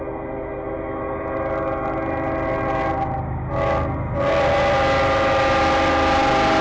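Diesel locomotive's air horn sounding for a grade crossing as the train approaches: a long blast, a brief short one about three and a half seconds in, then another long blast, louder, as the locomotive reaches the crossing.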